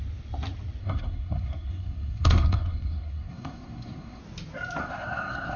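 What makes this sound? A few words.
rooster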